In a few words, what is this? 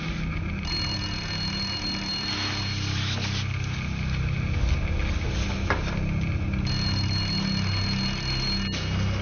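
telephone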